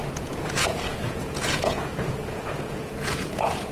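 Knife chopping scallions on a wooden cutting board: a few separate strokes about a second apart.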